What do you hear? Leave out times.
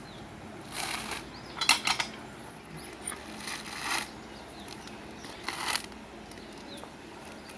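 Coconut husk being pried and torn away on a hand-operated coconut dehusking tool: a series of short, irregular tearing and ripping noises.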